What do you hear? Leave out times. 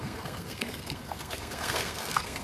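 Pool water splashing and sloshing as children wade and slap at it.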